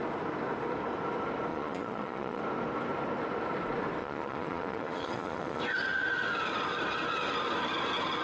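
Dean Smith and Grace Type 21 lathe turning a long grade 5 titanium bar, a steady running and cutting noise. About five and a half seconds in, a high whining tone joins it and slowly drops in pitch.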